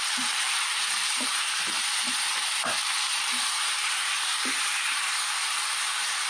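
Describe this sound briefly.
Cubed chicken sizzling in oil in a nonstick frying pan while a wooden spoon stirs the spice powders through it, with two sharp clicks from the stirring.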